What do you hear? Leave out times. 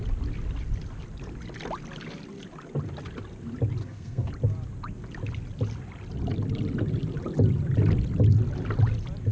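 Paddle strokes and water splashing and lapping along the hull of a one-person outrigger canoe under way, over a steady low rumble.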